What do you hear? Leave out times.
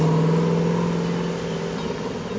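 Koenigsegg CCX's 4.7-litre twin-supercharged V8 accelerating away.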